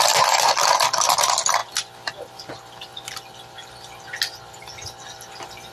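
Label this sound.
gold pan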